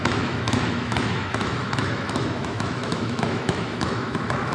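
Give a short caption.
Two basketballs dribbled at once by a young child on a hardwood gym floor.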